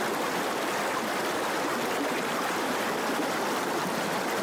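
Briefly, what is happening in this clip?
Steady sound of running water, an even flow with no breaks or changes.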